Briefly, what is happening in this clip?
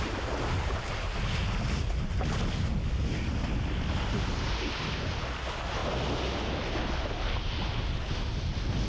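Wind buffeting an action camera's microphone while a kiteboard rides over choppy sea, with water rushing and spraying off the board.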